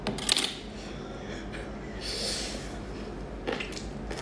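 Close-up mukbang eating sounds: wet mouth and finger clicks on a slippery, sauce-coated piece of seafood. A short hissing suck comes about two seconds in, and more smacking clicks follow as she bites into it.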